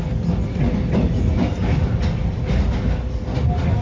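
Passenger train running through a rail yard, heard from inside the carriage: a continuous low rumble with a faint steady tone and a few sharp wheel clicks over rail joints and points.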